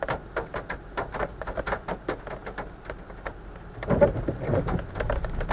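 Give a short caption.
Raindrops ticking on glass during a severe thunderstorm.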